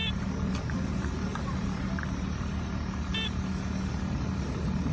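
Steady drone of a grass cutter's engine running throughout. Over it the MD-3009II metal detector gives a short high beep just at the start and another about three and a half seconds in, signalling a metal target over its search coil.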